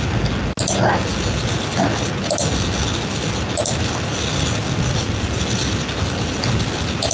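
Computer mouse clicks: four sharp, quiet clicks spread over several seconds, some heard as a quick press-and-release pair, over faint room hiss.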